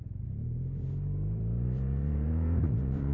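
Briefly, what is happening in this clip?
BMW R1200RS's 1170 cc liquid-cooled boxer twin, heard onboard.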